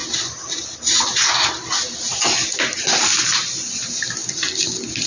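Paper workbook pages being handled and turned, giving short rustles, with a sharp tap just after the start.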